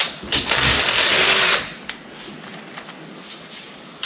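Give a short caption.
Several short bursts of a power tool, used to take the gear out of a race car.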